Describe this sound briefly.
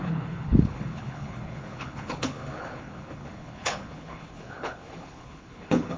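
Handling noises: scattered clicks and knocks.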